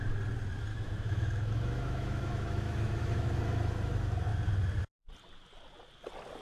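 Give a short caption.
Polaris side-by-side's engine running steadily while driving, heard from inside its cab.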